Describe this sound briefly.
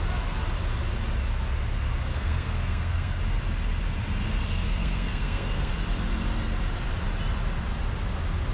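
Steady outdoor background rumble, heaviest in the deep bass, with no distinct events standing out.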